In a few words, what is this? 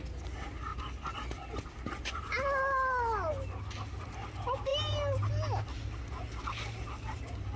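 voice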